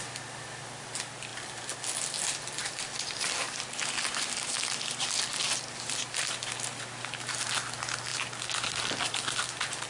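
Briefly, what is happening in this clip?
Cellophane being crinkled and crumpled by hand in irregular crackling bouts, with short pauses between them.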